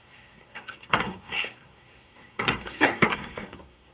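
Rusted sheet-metal pieces cut from a car's door jamb scraping and clinking as they are handled and shifted, in two short bouts about a second apart.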